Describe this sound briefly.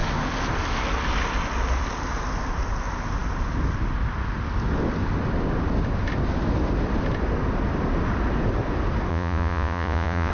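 Car driving along a road: steady tyre and engine noise with a strong low rumble.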